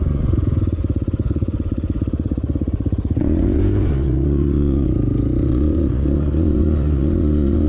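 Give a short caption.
Husqvarna FX 350 four-stroke dirt bike engine climbing a hill.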